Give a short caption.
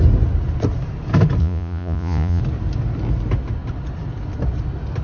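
Cabin sound of a 2011 Toyota FJ Cruiser's 4.0-litre V6 pulling slowly in low-range four-wheel drive over rough ground.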